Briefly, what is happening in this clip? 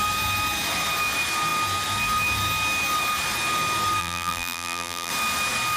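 A cordless stick vacuum switched on.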